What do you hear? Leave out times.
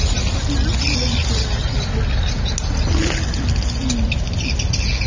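Outdoor ambience.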